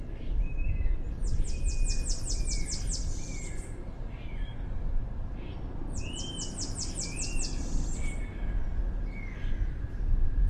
Cruz das Almas, BA, Brasil - Parque Sumaúma
Captacao de audio feita no parque sumaúma, bairro nobre localizado no centro da cidade de Cruz Das Almas-Bahia, Aparelho utilizado PCM DR40